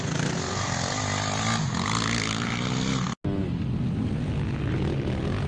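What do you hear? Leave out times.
Racing quad (ATV) engines revving hard as the quads accelerate and slide through corners on a dirt motocross track, their pitch rising and falling with the throttle.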